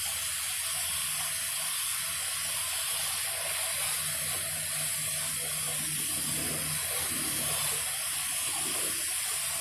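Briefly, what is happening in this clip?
Beef rib meat sizzling on a hot iron griddle: a steady hiss.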